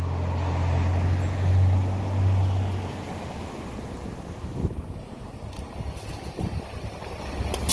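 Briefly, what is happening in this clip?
A diesel city bus accelerating.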